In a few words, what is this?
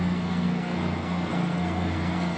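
train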